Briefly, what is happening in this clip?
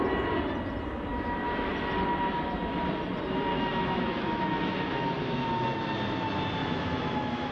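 Rolls-Royce Trent 1000 turbofans of a Boeing 787-8 Dreamliner at climb power as the airliner passes low overhead after takeoff: a loud, steady jet rush with a high whine.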